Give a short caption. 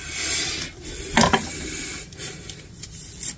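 Rubbing and rustling as hands work through a long wig's hair close to the phone's microphone, with scattered clicks of handling noise.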